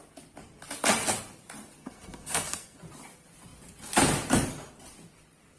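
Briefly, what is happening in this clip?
Cardboard bicycle box being torn open by hand at the top.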